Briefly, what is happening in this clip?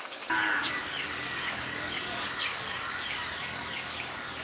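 Garden ambience: insects making a steady high-pitched drone while birds give many short, falling chirps.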